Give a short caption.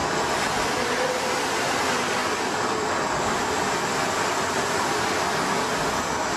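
A 2.5 m UV flatbed printer running: a steady mechanical hiss and whir as its print carriage with the UV curing lamps sweeps over the bed.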